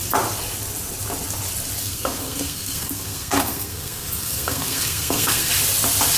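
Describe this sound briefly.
Sauced chicken strips, onion and capsicum sizzling in a nonstick wok while a spatula stirs them, with scattered scrapes and knocks of the spatula against the pan.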